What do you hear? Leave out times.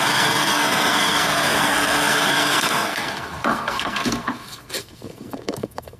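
Heat gun blowing steadily on a cricket bat's vinyl sticker to soften its adhesive.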